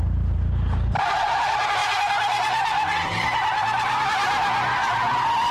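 A deep, low car-engine rumble for about a second, then an abrupt switch to a long, steady tyre squeal from a car drifting through a corner, rising slightly in pitch.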